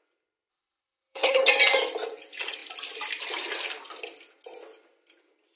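Water from a tap gushing into a metal pot in a kitchen sink. It starts suddenly about a second in and is loudest at first, then runs more softly, and breaks into a few short splashes near the end.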